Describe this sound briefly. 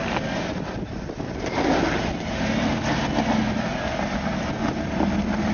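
A rock-crawling Jeep's engine running at low, steady revs as it climbs over boulders, with a few sharp knocks as it goes over the rocks.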